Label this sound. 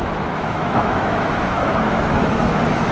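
jet aircraft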